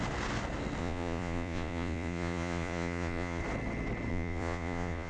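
Vespa scooter riding at road speed: steady wind rush on the microphone over the running engine, with a faint steady high tone.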